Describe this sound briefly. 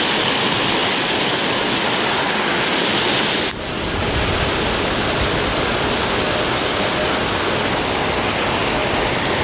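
Water rushing steadily over a low concrete dam spillway.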